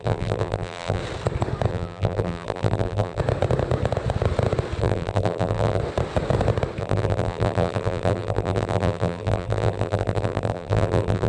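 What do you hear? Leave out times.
A fireworks barrage: many aerial shells launching and bursting in rapid, overlapping bangs, loud and without a break.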